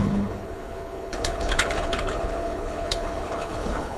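A few scattered key clicks from typing on a computer keyboard. A low hum dies away in the first half second.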